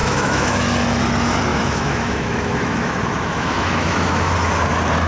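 Highway traffic passing close by, one vehicle swelling past about half a second in, over a steady low engine hum.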